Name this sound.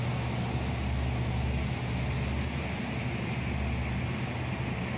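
engine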